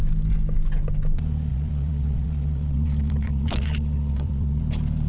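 Nissan 350Z's 3.5-litre V6 with an aftermarket exhaust: driving noise with wind buffeting at first, then about one and a half seconds in, the engine idling steadily with the car stopped. There is a brief rustle partway through.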